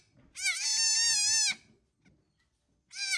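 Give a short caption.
Newborn buck goat kid bleating loudly.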